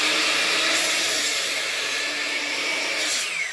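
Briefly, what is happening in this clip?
Mitre saw running at full speed while its blade is lowered through a clamped scrap board.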